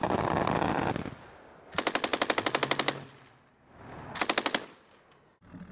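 MK-48 7.62 mm machine gun fired at close range in two bursts: about a second of rapid shots, then a short burst of about six rounds a second and a half later. Before them comes a loud, continuous noise of about a second with no separate shots in it.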